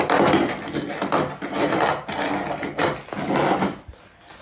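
Rustling of a cloth tote bag as small items are handled and taken out, with a few light knocks of things set down on a tabletop.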